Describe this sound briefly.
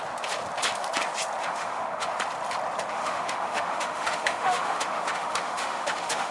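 Hoofbeats of a ridden horse on wet ground: a quick, uneven run of sharp hoof strikes.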